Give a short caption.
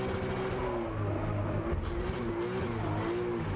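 Drift car's engine revving up and down again and again under throttle through a run, with tyres squealing as the car slides, heard from inside the cabin.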